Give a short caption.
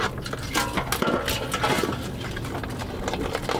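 Live mud crabs clattering and scraping against a metal basin as they are handled, with snips of scissors.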